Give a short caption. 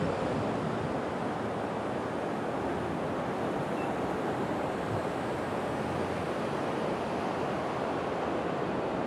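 Ocean surf breaking just offshore and washing up the shore, a steady rushing sound.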